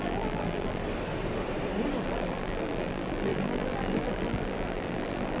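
Crowd chatter: many people talking at once in a packed hall, a steady babble with no single voice standing out.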